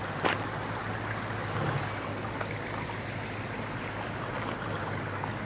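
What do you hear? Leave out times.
Steady rushing of shallow water flowing over stones, with a steady low hum underneath and a few sharp clicks scattered through it.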